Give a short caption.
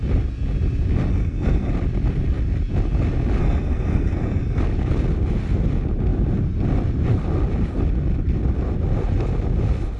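Racing snowmobile running at speed, heard from a GoPro mounted on the sled: a loud, steady engine-and-track drone.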